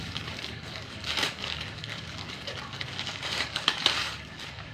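Clear plastic bag crinkling and rustling as it is handled, with louder crackles about one and a half seconds in and again around four seconds.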